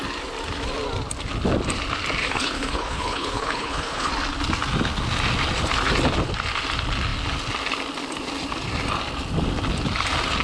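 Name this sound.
mountain bike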